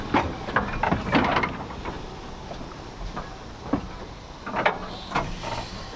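Narrow gauge steam locomotive standing at the platform, with irregular knocks and clicks and a steam hiss that grows louder about four and a half seconds in.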